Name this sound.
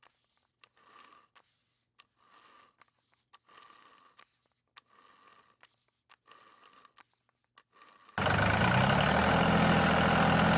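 tractor engine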